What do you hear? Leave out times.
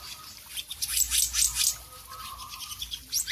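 Male black-naped monarch singing.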